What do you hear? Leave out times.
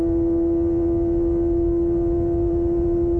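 Kawasaki ZX-25R's 250 cc inline-four running at a high, steady engine speed through a DX Generation Pro Race aftermarket exhaust, its pitch climbing slowly, with a low rumble underneath.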